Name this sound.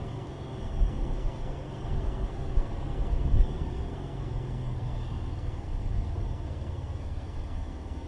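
car engine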